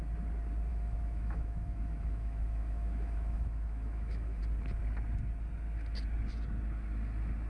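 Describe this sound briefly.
Small outboard motor running steadily at constant speed, with a heavy deep rumble on the microphone.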